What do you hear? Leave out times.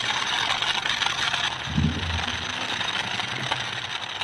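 Battery-powered toy RC stunt car driving over gritty ground: its small electric motors and plastic gearboxes whir steadily under the crunch of the wheels.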